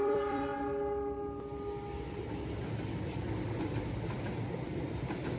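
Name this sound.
train horn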